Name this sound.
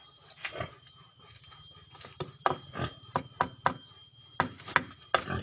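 hand tool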